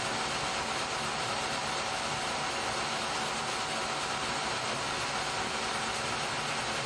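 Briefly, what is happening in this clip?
Sawmill machinery running steadily: a constant mechanical noise with a faint steady tone over it.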